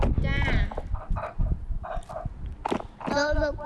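Voices of a woman and children talking over an online video call, broken up by scattered sharp clicks and knocks, over a steady low rumble.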